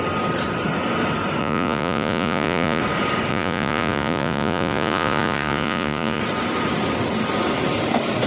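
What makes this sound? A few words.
train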